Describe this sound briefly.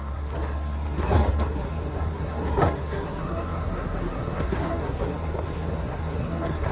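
Mack LEU garbage truck's diesel engine running steadily while its Labrie Automizer automated arm grabs a wheeled cart, lifts and empties it into the hopper, and sets it back down.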